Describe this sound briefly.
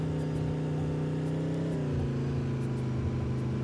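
Bus engine running steadily while driving.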